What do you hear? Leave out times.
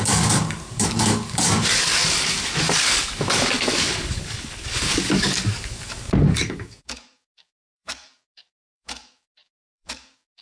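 Handling noises: a plastic bag crinkling, a food bowl and the wire cage knocking and rattling, with several sharp thumps.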